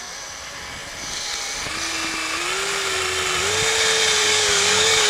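Cordless drill/driver driving a wood screw into softwood at low speed under pressure. Its motor whine starts about one and a half seconds in and steps up in pitch, growing louder as the screw goes in, then cuts off abruptly as the screw seats.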